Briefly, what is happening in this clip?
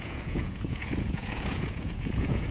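Mountain bike riding fast down a gravel forest trail: wind buffeting the microphone over the rumble of knobbly tyres on gravel and the rattle of the bike, with scattered small clicks and knocks.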